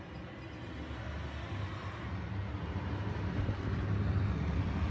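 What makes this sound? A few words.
exhaust fan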